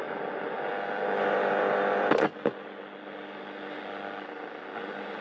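A 1971–72 ITT Schaub-Lorenz Clock Radio 101 hissing with static and a faint hum through its speaker while it is tuned across an AM band, picking up no station. About two and a half seconds in come two sharp clicks close together, after which the static is quieter.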